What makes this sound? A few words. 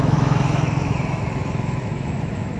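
vehicle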